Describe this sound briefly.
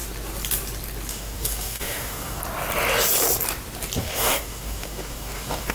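A person biting and chewing food, faint.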